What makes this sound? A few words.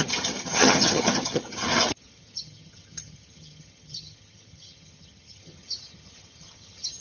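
stove fire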